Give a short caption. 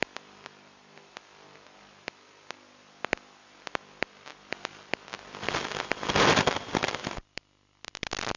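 Crackling radio static and hiss on an FPV video link's audio.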